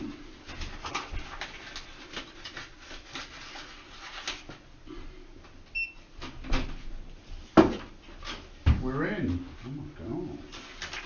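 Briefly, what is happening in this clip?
Handling noise of a textile luggage bag being carried into a hotel room: repeated knocks, clicks and rustles, with a door.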